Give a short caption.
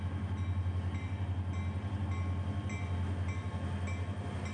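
A freight train's lashed-up EMD diesel locomotives approach and pass with a steady, loud low engine rumble.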